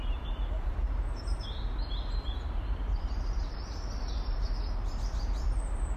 Bird’s dawn chorus on a cold January morning
Quiet hum of road in the background